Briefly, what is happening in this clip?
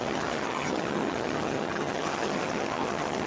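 Small boat's motor running under choppy waves and wind buffeting the microphone.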